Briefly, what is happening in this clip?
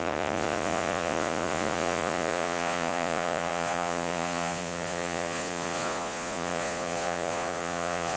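Firefighting helicopter hovering low over water, its rotor and turbine engine running steadily at a constant loud level while it refills its tank through a hanging snorkel hose.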